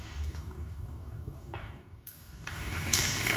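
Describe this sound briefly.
Café room tone with a steady low hum.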